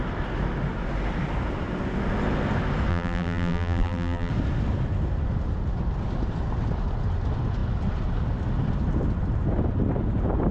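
Wind buffeting the microphone over the steady road and engine noise of a moving Sprinter motorhome.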